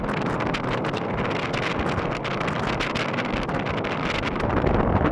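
Wind buffeting the microphone over the steady rush of a car travelling on a paved road. The low rumble gets louder about four and a half seconds in.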